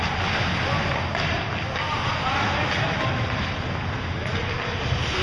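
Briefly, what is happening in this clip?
Ice hockey play: skates scraping across the ice and sticks and puck clacking.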